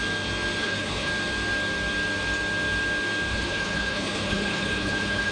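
Table saw running freely between cuts, a steady motor and blade whine with no wood being fed through.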